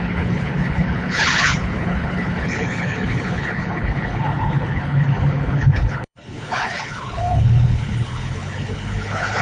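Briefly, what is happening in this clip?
Car interior noise on the move: a steady low rumble of engine and tyres heard from inside the cabin.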